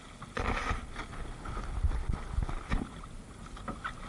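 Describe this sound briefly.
Sea water washing against a small outrigger fishing boat, broken by knocks and bumps of fishing gear being handled in the boat while a longline is hauled in.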